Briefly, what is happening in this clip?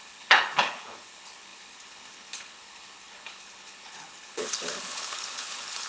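Chopped onions sizzling in olive oil in a nonstick frying pan, with several sharp knocks and scrapes from a spatula.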